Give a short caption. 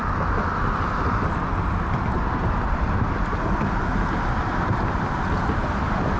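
Steady low rumble with a hiss above it, unbroken by any distinct event: outdoor background noise of the kind made by road traffic or wind.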